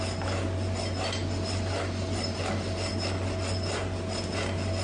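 Dried mixed fruit, sugar and ground cinnamon being tossed and rubbed together by hand in a glass bowl: a soft gritty rustling with small irregular ticks, over a faint steady hum.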